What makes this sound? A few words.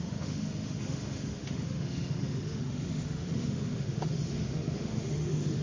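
vehicle engine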